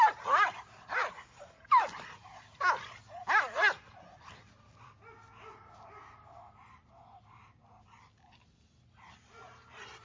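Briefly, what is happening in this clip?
An American Bandog barking hard on the leash at a decoy agitating her.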